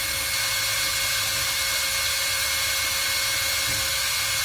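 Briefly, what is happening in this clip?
Cordless drill clamped in a vise, spinning a cloth buffing mop loaded with polishing compound, runs at a steady speed with a constant whine while an alloy engine cover is pressed against the mop.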